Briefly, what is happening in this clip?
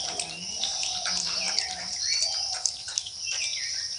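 Outdoor ambience of birds calling with short, repeated chirps over a steady high drone of insects.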